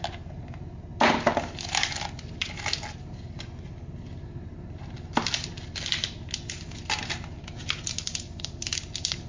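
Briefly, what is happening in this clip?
Plastic candy wrapper crinkling and crackling as fingers handle a sour candy tin and peel a wrapped hard candy open: irregular crackles and clicks.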